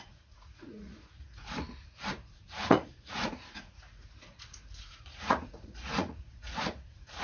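A knife chopping pancar greens (chard-like leaves) on a cutting board: short, slow strokes about one every half second, in two runs with a pause between them.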